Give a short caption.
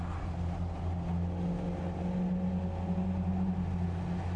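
Car engine and tyre noise heard from inside the cabin while cruising at a steady speed on a highway: a steady engine hum that shifts pitch slightly now and then.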